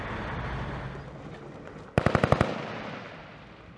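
Military vehicles, Humvees, driving by with a steady engine hum for the first second or so, then about two seconds in a short burst of rapid automatic gunfire, about eight shots in half a second.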